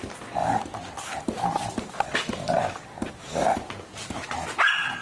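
English bulldog giving short barks and grunts about once a second while playing with a torn ball, with clicks and scrapes from the ball and its claws on concrete. A sharp, louder high-pitched sound comes near the end.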